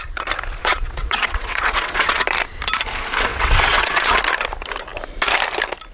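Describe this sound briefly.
Fried snail shells clattering and clinking against metal as they are tipped from a wok into a metal tray.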